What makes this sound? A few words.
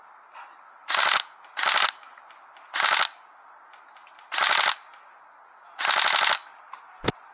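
airsoft gun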